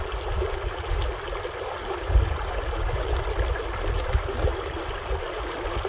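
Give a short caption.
Shallow, rocky creek flowing steadily, water running over a riffle of stones in an even rush, with occasional low rumbles underneath.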